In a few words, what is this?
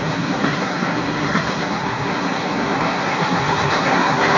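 freight train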